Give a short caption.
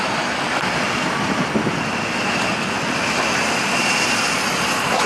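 2007 Ford Taurus SE creeping forward at low speed with its engine running, heard as a steady low noise.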